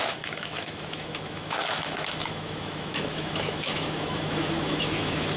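Thin plastic packaging crinkling in two short bursts, at the start and about two seconds in, as a plastic straw is drawn out and handled, then a few light plastic clicks.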